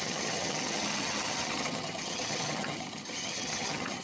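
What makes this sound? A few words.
sewing machine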